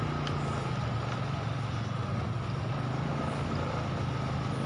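Motorcycle engine running steadily while riding slowly through street traffic: an even low hum with a thin steady whine above it, over road noise.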